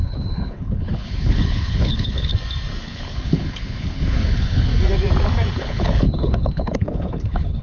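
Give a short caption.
Wind buffeting the microphone on a small fishing boat at sea, a loud irregular rumble.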